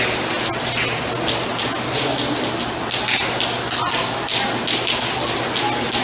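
Open-air ambience of a football match in a near-empty stadium: a steady crackly hiss with many scattered sharp ticks, and faint distant shouting from the pitch near the start and again about four seconds in.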